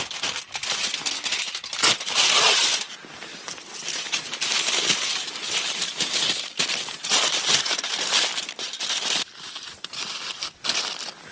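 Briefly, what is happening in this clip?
Aluminum foil crinkling and crackling in irregular bursts as it is handled and folded around a fish.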